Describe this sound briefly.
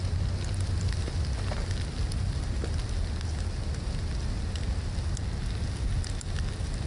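Bacon sizzling in a small titanium frying pan over a wood-fired gasifier stove, with scattered crackling pops from the burning wood and fat. A steady low wind rumble on the microphone runs under it.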